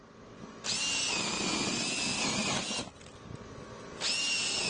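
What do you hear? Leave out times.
A power drill runs in three spells with short pauses between, a steady high whine. It is boring corner starter holes through vinyl siding so a saw blade can cut the opening for an outlet box.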